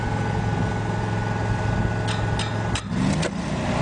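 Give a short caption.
Stick welding arc burning a 1/8-inch 7018 rod on steel plate, an even crackle and sizzle.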